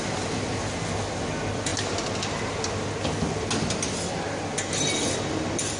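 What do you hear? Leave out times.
Metal kitchen utensils (a wire-mesh noodle strainer and a ladle) clinking and knocking against a ceramic bowl and steel stockpots, several separate sharp clinks, over a steady low hum.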